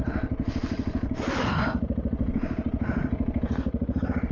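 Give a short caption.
Honda CRF300L's single-cylinder four-stroke engine running steadily under the rider, heard close through a helmet-mounted camera, with several breaths from the rider over it.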